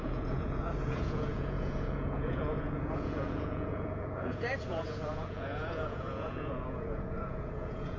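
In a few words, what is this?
bus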